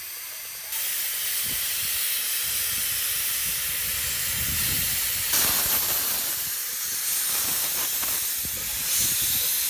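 Loud, steady hiss of steam from a 15-inch-gauge steam locomotive, starting suddenly about half a second in and growing louder about halfway through. Irregular low rumbles of wind on the microphone run underneath.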